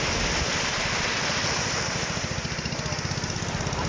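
Surf washing onto a beach, with wind on the microphone and a low steady rumble underneath.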